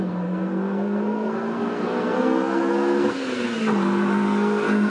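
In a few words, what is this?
car engine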